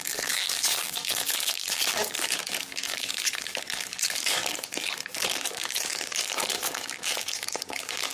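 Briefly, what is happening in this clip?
Trading-card pack wrapper crinkling and baseball cards rustling as they are handled and flipped through.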